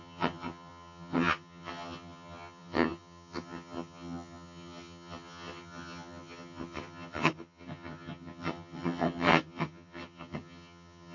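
Irregular clicks and light knocks of hand work under a truck's dashboard, a nut driver and wiring connectors being handled around a freshly installed blower motor, over a steady low hum.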